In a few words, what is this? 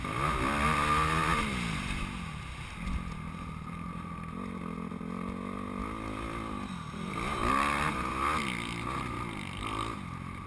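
motocross bike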